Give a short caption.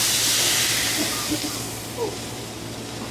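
Birria consommé hitting a hot flat-top griddle.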